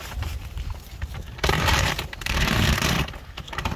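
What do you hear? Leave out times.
Cattle grazing close by, with crisp tearing and munching of grass as short crackling strokes over a low rumble.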